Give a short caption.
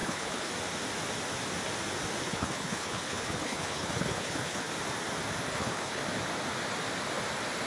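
Waterfall water rushing over tiered cascades, a steady, even wash of noise.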